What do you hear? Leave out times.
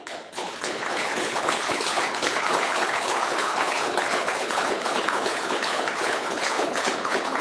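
Audience applauding.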